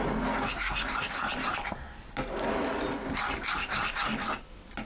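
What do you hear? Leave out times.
Metal spoon stirring and scraping around a glass bowl of thick white craft glue mixed with baking soda, green food colouring and glitter. The rasping scrape comes in stretches broken by short pauses, with a few sharp clinks of the spoon against the glass.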